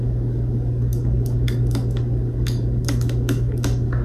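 Light, irregular clicks and taps as fingers fit a tiny clip-on accessory to the helmet of a 12-inch collectible action figure, over a steady low hum.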